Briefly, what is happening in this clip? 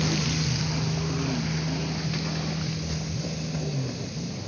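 Jet ski engine running steadily at speed.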